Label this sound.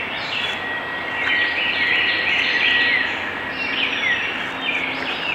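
wild turkey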